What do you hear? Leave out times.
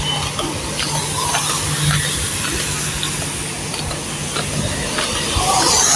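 Wet street at night: a low steady hum under scattered light clicks and taps.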